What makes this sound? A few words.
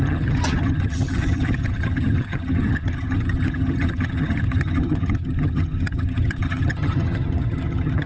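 motorcycle engine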